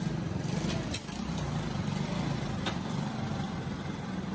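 Small engine running steadily with a low hum, like street traffic passing the stall, with two sharp clicks about one and three seconds in.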